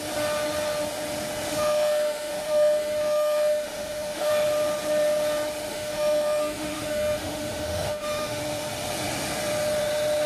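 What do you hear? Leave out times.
CNC router spindle running with a steady high whine while its bit cuts grooves into laminated MDF board, with the hiss of the cut swelling and easing as the bit moves along the pattern.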